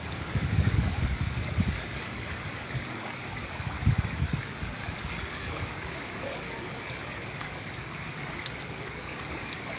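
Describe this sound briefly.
Flash-flood water running steadily down a residential street, a continuous rushing wash.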